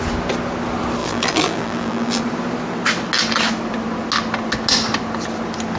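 Socket, ratchet wrench and extension clinking together and against the aluminium crankcase as they are picked up, assembled and set on the detent bolt. A few separate sharp metallic clinks, the loudest about four and a half seconds in.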